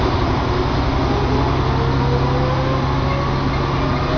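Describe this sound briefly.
Diesel railcar heard from inside the cabin, pulling away from the station. A steady low engine drone runs under a whine that climbs slowly and evenly in pitch as the car gathers speed.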